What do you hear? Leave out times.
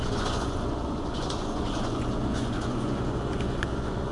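Mercedes-Benz Citaro city bus's rear-mounted diesel engine idling at a stop: a loud, steady low rumble.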